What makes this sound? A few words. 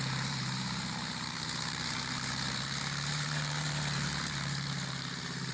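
light aircraft engine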